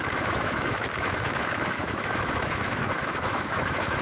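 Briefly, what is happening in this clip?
Steady running noise of a moving passenger train heard at the carriage window: wind rushing past and wheel-on-rail noise, with many short sharp clicks scattered through it.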